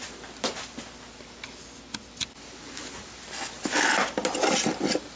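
A few light clicks and knocks, then a small wooden box handled and slid on a steel milling machine table, a scraping, rubbing sound that is loudest about three and a half seconds in.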